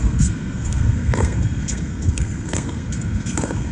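Pickleball paddles striking a plastic pickleball in a rally: four sharp pops spaced a little over a second apart, with fainter taps between them and a low rumble underneath.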